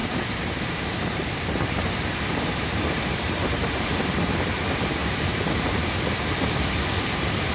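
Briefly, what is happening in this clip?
Cantika Express fast passenger boat under way at speed: a steady, loud drone of its engines mixed with the rush of water and spray along the hull.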